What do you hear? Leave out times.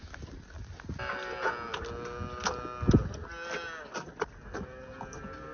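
Dairy calves mooing: a quiet stretch.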